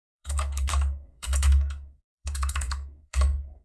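Typing on a computer keyboard: four short runs of keystrokes with a dull thud under each, separated by silent pauses.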